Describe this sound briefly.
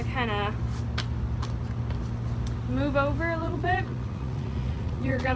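A woman's voice in four short, high-pitched phrases, with a steady low hum underneath throughout.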